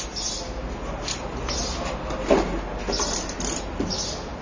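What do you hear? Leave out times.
Scattered light clicks and knocks from hands working on the stripped front of a front-loading washing machine.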